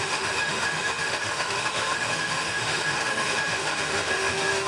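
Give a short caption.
Home-built table saw running, its blade cutting a wood blank that a cordless drill turns against it in a lathe jig, shaping a wooden ball. A steady machine noise with a faint high whine.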